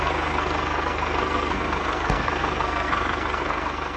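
Tractor engine running steadily with a fine, even low pulse, fading slightly near the end.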